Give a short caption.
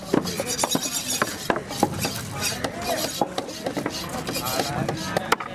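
A large knife slicing and scraping through electric ray flesh and skin on a wooden cutting board: a rasping, scratchy cutting sound with many small knocks of the blade against the board.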